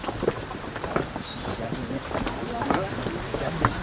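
Footsteps of several people walking over stone and concrete steps, irregular scuffs and taps, with indistinct voices of the group.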